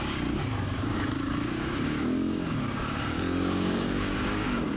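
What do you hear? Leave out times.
Enduro motorcycle engine running continuously.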